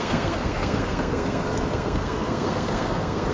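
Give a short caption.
Sea waves washing against the rocks of a jetty, with wind on the microphone.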